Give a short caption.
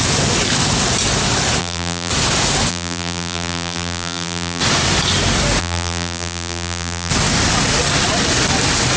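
A burger patty and sliced onions frying in oil in a pan, a steady sizzle blended with the hiss of falling rain. A few light clicks of tongs against the pan.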